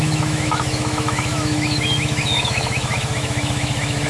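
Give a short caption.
Steady low hum with a fast, even pulse, from a motor running, while small birds chirp over it.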